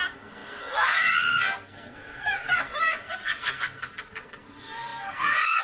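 Evil disembodied laughter from the monster in the mirror: a cackling laugh in quick repeated ha-ha pulses that rises to a shrill peak about half a second in and again near the end, over a low steady hum. It cuts off abruptly at the very end.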